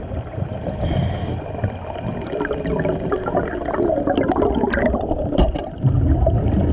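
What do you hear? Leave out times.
A diver's breathing regulator underwater.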